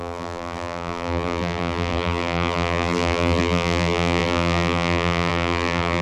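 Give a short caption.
Heavy surf breaking on a steep pebble beach and washing back over the stones, the noise swelling and easing from wave to wave, with wind buffeting the microphone.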